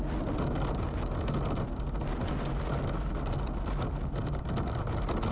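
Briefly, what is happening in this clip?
Off-road race buggy's engine running steadily under load at speed on a rough dirt course, with short knocks from the bumps and wind noise on the microphone.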